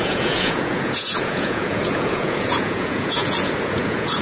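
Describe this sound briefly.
A size-7000 spinning reel and rod worked by hand while retrieving a lure.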